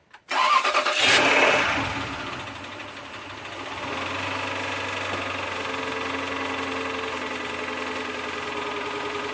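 Replacement Toyota V8 engine on its first test start, running with no serpentine belt or fan: two short clicks, then it cranks and fires about half a second in, flares up, dips, and settles into a steady idle. The engine has bad rod knock, the sign of a failed engine.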